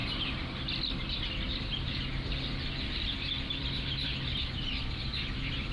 National Museum of Prehistory, Taitung City - Birdsong
Birdsong Traffic Sound, Lawn mower
Taitung County, Taitung City, 博物館路10號, 9 September 2014, 09:49